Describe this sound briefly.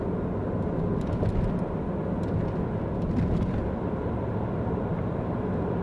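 Steady engine and tyre noise of a car driving along a winding road, heard from inside the cabin, with a few short clicks.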